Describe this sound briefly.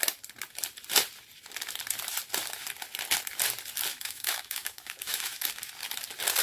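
Small clear plastic bags of round diamond-painting drills crinkling as they are handled and turned over one after another: an irregular run of crackles with sharp spikes.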